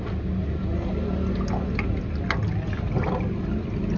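Old engine oil pouring from a car's oil pan drain hole into a metal drain tray, a steady trickle, over a steady low hum with a few small clicks.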